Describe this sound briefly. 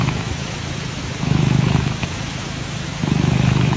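A drowsy orange tabby kitten purring faintly as it dozes off.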